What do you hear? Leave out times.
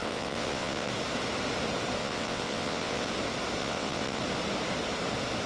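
Water pouring over a low dam and rushing across a rocky riverbed: a steady, even rush with no change.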